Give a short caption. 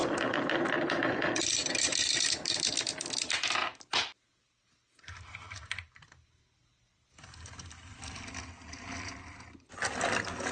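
Glass marbles rolling and clattering down a wavy wooden HABA slope.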